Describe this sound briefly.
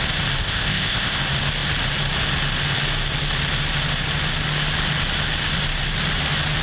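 Cessna 172SP's four-cylinder Lycoming engine and propeller running steadily in flight, heard through a camera mounted outside the airframe, with the rush of airflow over it.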